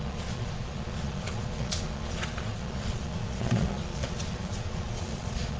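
Five-week-old bullmastiff puppies moving about: faint scattered clicks and a soft thump about three and a half seconds in, over a steady low hum.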